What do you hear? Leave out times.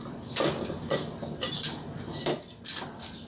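A plate tipped and tapped against a blender jar as roasted shallots, garlic and chillies are knocked off it into the jar: about half a dozen irregular clinks and taps.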